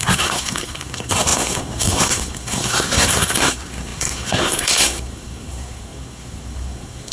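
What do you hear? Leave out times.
Hands handling plastic toy cases and a zippered fabric pouch: scattered clicks, knocks and rustles.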